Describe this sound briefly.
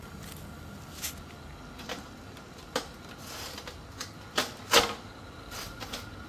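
A 10 mm socket wrench working loose the nuts that hold the shaft to the back of a washing machine's inner drum.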